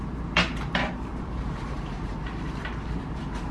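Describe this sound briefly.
Plastic toy pieces knocked and set down on a tabletop.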